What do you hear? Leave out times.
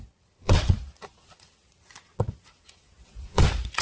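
Chopping with a blade.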